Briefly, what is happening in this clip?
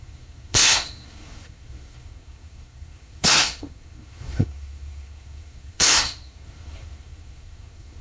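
Six shots from a Crosman American Classic multi-pump pneumatic pellet pistol, each a sharp crack with the pellet hitting a plastic alarm keypad.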